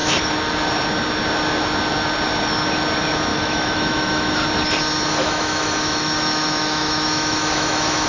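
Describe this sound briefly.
Electric motor and propeller of a Bixler 3 RC plane running steadily in flight, heard on board as a constant whine with wind rushing over the airframe.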